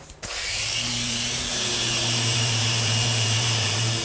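Festool detail sander with a triangular pad and vacuum dust extraction, sanding the hardwood floor with 36-grit paper. It starts about half a second in and then runs steadily: a low hum with a hiss on top.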